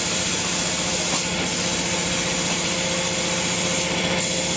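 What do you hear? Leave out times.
Automatic spray guns of a cabinet-door painting line spraying paint with a steady compressed-air hiss over a low machine hum.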